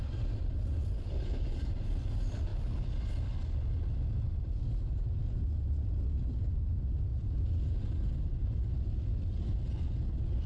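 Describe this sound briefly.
Union Pacific double-stack intermodal freight train rolling past at speed: a loud, steady, low rumble of wheels on rail, with faint scattered clanks.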